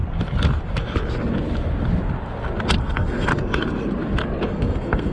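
Irregular clicks and knocks over a low rumble as a GoPro is moved and jostled aboard a small canoe: handling and bumping noise.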